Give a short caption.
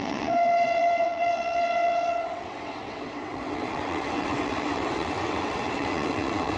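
Passenger train passing close by, hauled by an Indian Railways electric locomotive: the coaches rumble and clatter steadily over the track.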